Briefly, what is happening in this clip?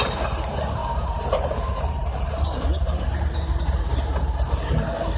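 Ponsse Buffalo forwarder's diesel engine running steadily with a deep, low drone.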